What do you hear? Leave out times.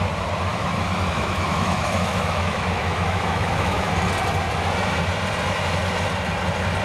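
Claas Lexion 760 TT combine harvester on tracks running steadily while harvesting maize with a nine-row corn picker header: a dense engine and machinery hum, with a whine that drifts up and down in pitch.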